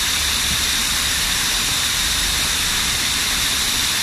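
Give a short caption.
Small waterfall splashing down a rock face: a steady, even rush of falling water with a low rumble underneath.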